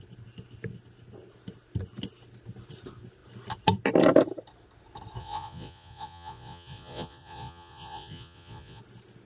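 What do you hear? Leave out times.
Irregular clicks, taps and rattles of hand tools and small electrical parts being handled during wiring work.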